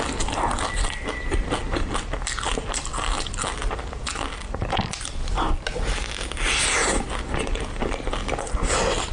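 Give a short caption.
Close-miked eating sounds of a person biting into and chewing a cheese-filled bun topped with pork floss and seaweed flakes, with frequent sharp crackly clicks as she chews.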